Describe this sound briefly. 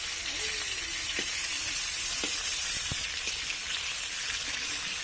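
Pangas fish pieces sizzling steadily as they fry in oil in an iron kadai, with a few light scrapes and taps of a metal spatula against the pan.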